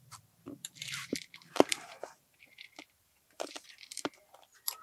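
Close crunching and chewing of a hot, crispy jhal chana snack as it is bitten into. A series of sharp, irregular crunches, loudest about two seconds in.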